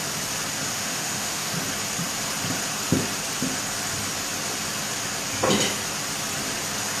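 Steady hiss of spaghetti simmering in sauce in a frying pan on a gas hob, with a few light knocks and a sharper clack about five and a half seconds in.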